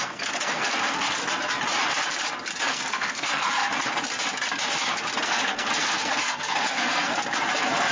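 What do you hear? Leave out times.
Toronita Model 10P can densifier compacting 12-ounce aluminum beverage cans: a dense, continuous metallic clatter and crunch of cans being shoved and crushed by the hydraulic ram, with the hydraulic power unit's motor humming underneath.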